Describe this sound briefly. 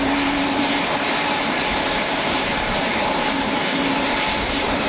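Boeing 777-200's twin turbofan jet engines running at taxi power: a steady rush with a constant whine.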